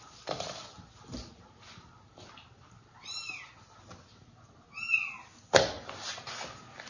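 A ginger kitten mewing twice, two short high cries about two seconds apart, with a sharp thump just after the second and light taps and scratches around them.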